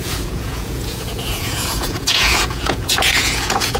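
A page of a hardcover picture book being turned by hand: after a near-quiet start, faint paper rustling and sliding begins a little past halfway, with a few soft clicks near the end.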